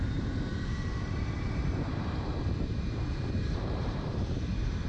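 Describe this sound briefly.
KTM Freeride E-XC electric dirt bike's motor whining under full throttle.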